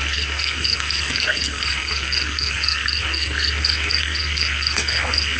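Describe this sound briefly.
A night chorus of frogs and insects: a steady high insect trill with a fast, even pulsing call over it, and a few sharp clicks.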